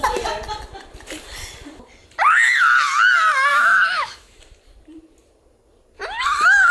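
A baby letting out two loud, high-pitched squeals of about two seconds each, the pitch wavering up and down; the second one starts about a second before the end.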